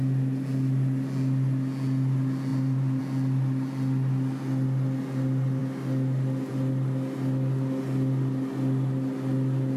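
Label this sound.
turboprop aircraft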